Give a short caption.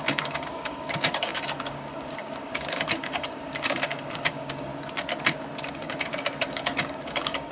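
Computer keyboard typing in quick, irregular bursts of keystrokes, over a steady hum.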